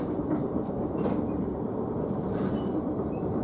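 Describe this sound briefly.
Sakamoto Cable funicular car running downhill, heard from inside its cab: a steady rumble of wheels on rails with a low hum, broken by a few short, sharp clunks.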